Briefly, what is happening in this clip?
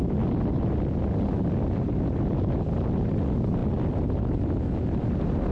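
Strong sea wind buffeting the microphone: a loud, steady low rumble with no break.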